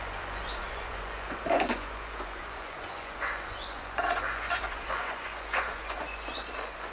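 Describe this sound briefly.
Scattered metal clinks and knocks as steel trike-kit brackets are handled and fitted against a scooter's rear frame and mounting bolts.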